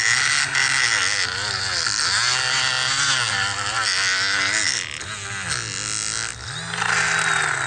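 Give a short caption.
Small battery-powered hand mixer, the drink-mixer kind, whirring as it stirs a cup of glitter nail polish, its pitch wavering as it works through the thick liquid.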